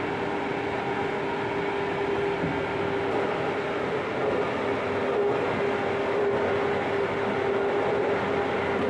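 Rexton inline duct exhaust fan running steadily: a constant rush of air with a steady motor hum, a couple of faint clicks near the end.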